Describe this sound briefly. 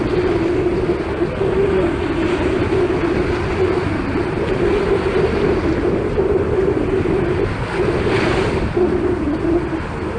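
Small waves breaking and washing up a sandy shore in a steady hiss of surf.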